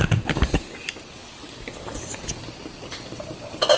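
Handling noise: a quick run of light clicks and knocks, then quiet, then another short clatter near the end.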